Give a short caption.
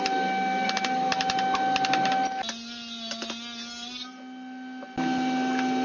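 Hammer tapping wooden boards into place in a panel frame, in clusters of sharp knocks.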